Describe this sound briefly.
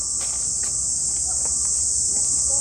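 Insects calling in a steady high-pitched shrill that grows gradually louder.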